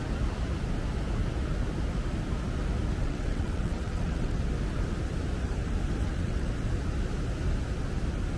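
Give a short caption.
Steady roar of a waterfall: an even rush of falling water.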